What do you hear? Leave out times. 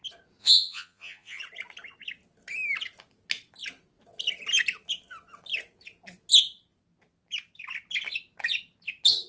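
Pet budgerigars chattering: a continuous stream of short chirps and warbles.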